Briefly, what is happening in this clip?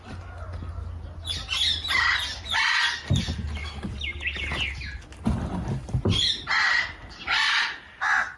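Indian ringneck parakeets calling.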